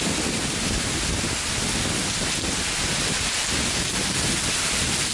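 Heavy rain pouring down in a thunderstorm: a steady, loud hiss with a low, uneven rumble underneath.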